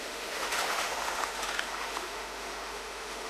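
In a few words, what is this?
sea waves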